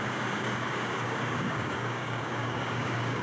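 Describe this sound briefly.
Steady wind and choppy-water noise, with a low steady hum underneath.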